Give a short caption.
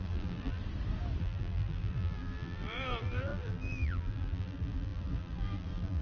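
Steady rumble of wind and a tow boat's engine on a parasail camera's microphone as the riders rise behind the boat, with a few short wavering voice sounds now and then.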